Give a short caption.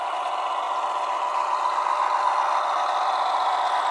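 Diesel engine sound from a Massoth sound decoder playing through the small onboard speaker of a USA Trains G-gauge diesel switcher as it runs, with a light rattle of the wheels on the track.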